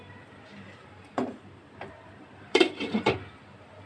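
A single knock about one and a half seconds in, then a short cluster of clinks and knocks about three seconds in as a glass lid is set onto a cooking pot to cover it for steaming.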